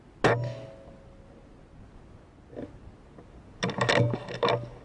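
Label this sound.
air rifle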